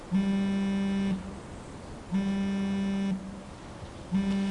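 Mobile phone signalling an incoming call with a low buzz, about a second on and a second off, three times, the last still sounding at the end.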